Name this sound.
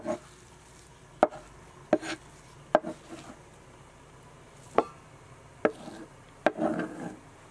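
grater and knife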